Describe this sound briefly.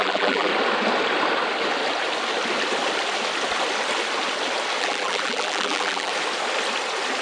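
Steady rush of creek water flowing.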